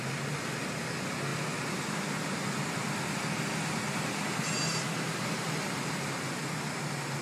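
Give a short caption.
Single-engine light aircraft's piston engine and propeller running steadily, heard from inside the cockpit with airflow noise over the cabin.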